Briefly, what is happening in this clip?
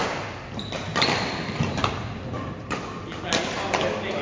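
Badminton rackets striking shuttlecocks, sharp cracks coming at irregular intervals from several games at once in a large hall.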